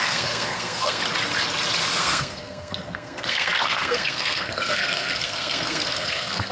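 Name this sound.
water tap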